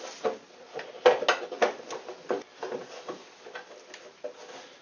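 Black cowling of a Snap-on 20-gallon upright air compressor being worked loose and lifted by hand: a string of knocks, clicks and rattles, loudest between about one and two seconds in.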